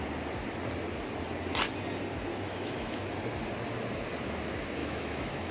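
Steady rushing noise of fast-flowing water, with a single sharp click about two seconds in.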